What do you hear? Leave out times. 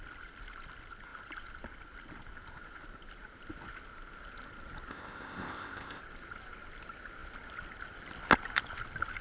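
Ocean water sloshing and lapping against a camera held at the water surface, with a low rumble of moving water and wind on the microphone. Sharp splashes hit it a few times.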